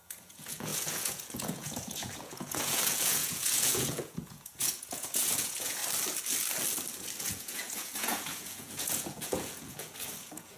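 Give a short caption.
Kittens playing: irregular rustling and crinkling of a fabric play tunnel, with scampering and scuffling on the floor and cat furniture. It comes in bouts with short quieter gaps between them.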